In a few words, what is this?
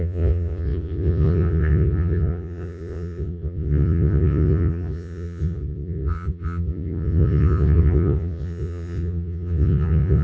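breathing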